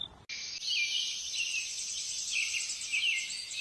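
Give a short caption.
A few thin, high single notes.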